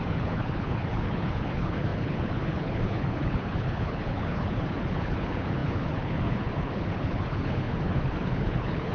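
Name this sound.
aquarium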